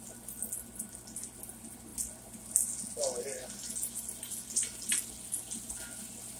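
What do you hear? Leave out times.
Egg-battered eggplant frying in a cast iron skillet: a faint sizzle with scattered crackles of hot oil. Now and then the metal tongs click sharply against the pan as the slices are turned.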